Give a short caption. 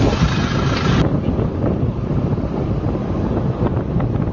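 Wind buffeting the microphone over the steady rumble of a moving vehicle.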